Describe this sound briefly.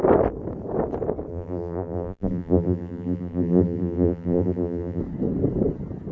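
Gusty wind buffeting the microphone, a rumbling rush that swells and falls.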